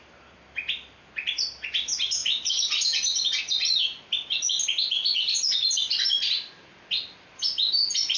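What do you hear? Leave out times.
Young hybrid finch, four months old, singing a long run of fast, twittering warbles and chirps, with a couple of short pauses along the way.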